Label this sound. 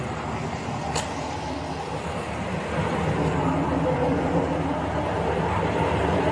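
vehicle engine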